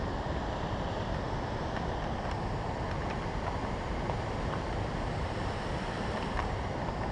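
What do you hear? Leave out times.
Steady rushing of a river: a waterfall and shallow rapids pouring over rocks and gravel.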